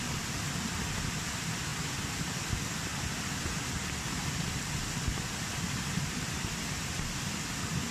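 Steady rushing of a small waterfall over rock together with falling rain, with scattered soft low thumps.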